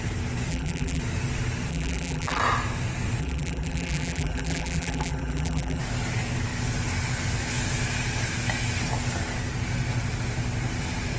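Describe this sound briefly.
Onion-tomato masala sizzling in an aluminium pressure cooker while a wooden spoon stirs it.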